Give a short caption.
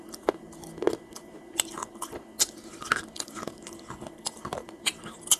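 Close-miked biting and chewing of dry clay pot pieces.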